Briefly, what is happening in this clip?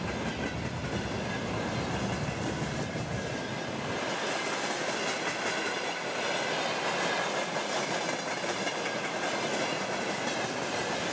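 Long freight train of railway tank cars passing close by: loud, steady rumble of steel wheels on rail, with the wheels clattering over the rail joints and a thin, steady ringing tone above the rumble.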